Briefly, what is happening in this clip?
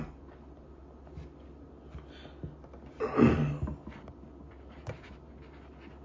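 A man breathing heavily close to a phone microphone.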